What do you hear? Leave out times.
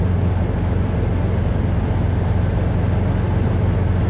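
Two ST40s diesel locomotives working in tandem, approaching with a mixed train: a steady low engine drone that grows slowly louder as they draw nearer.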